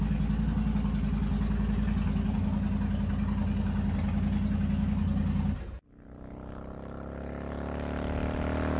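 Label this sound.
motorcycle engine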